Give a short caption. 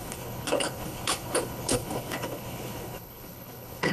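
A three-gang light switch and its plastic cover plate being closed up onto a utility box: irregular clicks, taps and scrapes of plastic and metal with a screwdriver.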